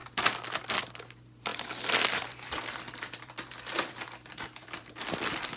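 Plastic packaging crinkling and rustling irregularly as it is handled while makeup wipes are fetched from a pack.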